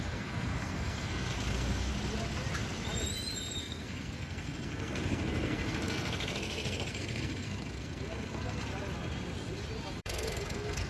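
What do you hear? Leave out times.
Street ambience: vehicle engines and traffic running.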